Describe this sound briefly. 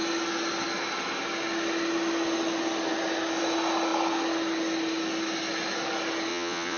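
Electric hand mixer running steadily, a constant motor hum, its beaters churning homemade soap batter of used frying oil, caustic soda and detergent in a plastic basin as the mix begins to thicken.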